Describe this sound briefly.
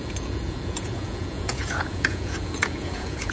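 Metal ladle tapping and clinking against an aluminium pot of boiling curry, a series of light scattered clinks.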